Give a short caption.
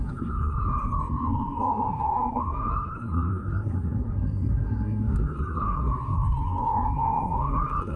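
Fire department response vehicle's siren on a slow wail, heard from inside the cab.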